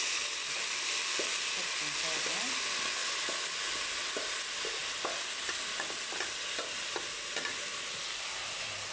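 Washed basmati rice poured into a hot steel pot of browned vermicelli, sizzling steadily from the moment it goes in, with scattered small pops and crackles.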